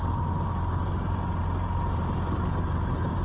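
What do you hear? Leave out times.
Two-stroke engine of a 1980 Harley-Davidson golf cart running steadily under load as the cart drives along, with an even drone.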